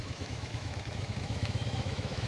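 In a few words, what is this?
engine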